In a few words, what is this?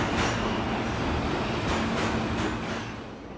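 subway train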